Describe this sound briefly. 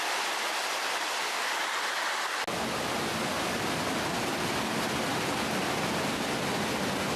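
Stream water rushing steadily over rocks.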